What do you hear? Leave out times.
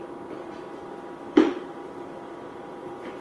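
Ribbon and cardstock being handled on a craft mat: a few light, separate clicks and taps of paper against the mat.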